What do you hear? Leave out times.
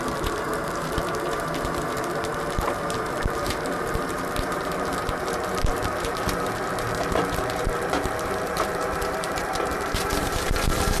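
Omena (small dried sardines) frying in hot oil in a non-stick pan until crispy: a steady sizzle with scattered sharp pops.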